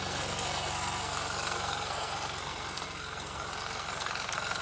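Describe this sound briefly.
Engine of a walk-behind mini tiller running steadily while it drives a paddy reaper attachment cutting rice.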